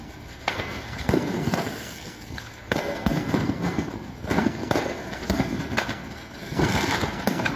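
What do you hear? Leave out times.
Fireworks going off uncontrolled in a large fire.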